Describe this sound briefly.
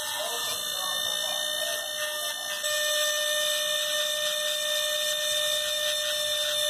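Handheld rotary tool running steadily with a high, even whine as its bit works the small metal handlebar levers of a miniature model motorcycle.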